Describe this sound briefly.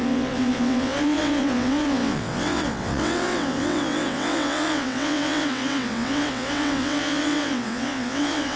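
Motors and propellers of a low-flying remote-controlled drone, heard close up from its onboard camera: a loud, steady whine whose pitch keeps wavering up and down with the throttle.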